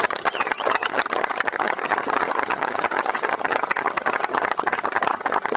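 Audience applauding, a dense run of hand claps, with a short high whistle about half a second in.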